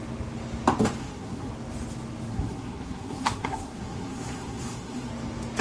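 Unboxing handling sounds: a few sharp knocks and taps of small boxed parts and packaging being handled, a pair about half a second in, another pair around three seconds in and one just before the end, over a steady low hum.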